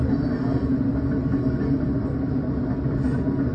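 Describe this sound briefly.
Norfolk Southern freight train of tank cars rolling past: a steady rumble of wheels on rail.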